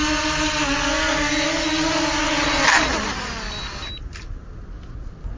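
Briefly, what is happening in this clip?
Small quadcopter drone hovering close by with a steady high propeller whine.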